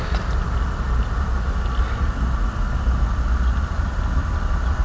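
A steady low mechanical hum, unchanging, with no distinct clicks or knocks.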